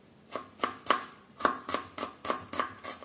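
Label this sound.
kitchen utensil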